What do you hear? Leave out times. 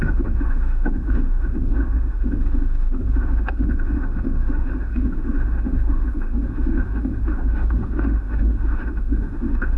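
Water rushing and splashing along the hull of a moving sit-on-top kayak, over a steady low rumble of wind on the microphone, with a few short knocks.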